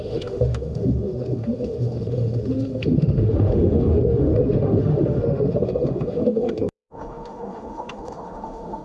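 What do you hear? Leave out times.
Underwater recording of a scuba diver's exhaled regulator bubbles gurgling in loud surges, with steady water noise between them.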